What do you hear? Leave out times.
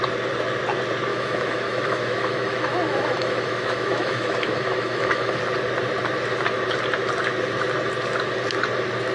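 Soft wet smacking and small clicks from newborn puppies suckling and their mother dog licking, over a steady background hum.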